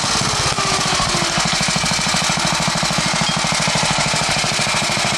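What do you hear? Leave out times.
1947 Clifford Mk1 two-wheeled tractor's JAP engine running steadily under load while it pulls a plough through soil, a loud, fast chattering beat.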